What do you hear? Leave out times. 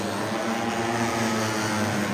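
Moto3 racing motorcycles, 250 cc single-cylinder four-strokes, passing on the circuit.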